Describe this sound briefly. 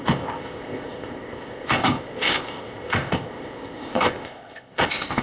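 Ceramic bowls and dishes knocked and set down on a serving tray.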